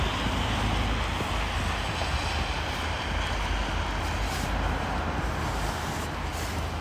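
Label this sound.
wind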